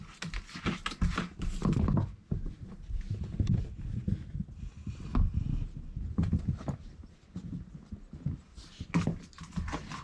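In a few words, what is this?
puppy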